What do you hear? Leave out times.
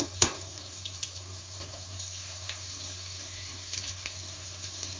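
Bread-wrapped potato bondas deep-frying in hot oil in a kadhai.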